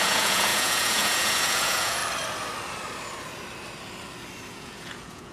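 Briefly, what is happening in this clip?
Virginia Abrasives CD3 three-speed handheld electric core drill running with a steady high whine as its water-fed core bit cuts into a stone block.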